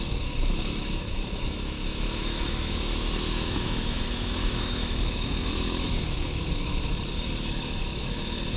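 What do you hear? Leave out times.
Dirt bike engine running while riding, heard from on board.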